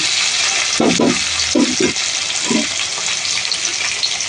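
Onion, tomato and green chillies sizzling in hot oil in a kadai, nearly fried through, with a spatula scraping and knocking against the pan about five or six times in the first three seconds.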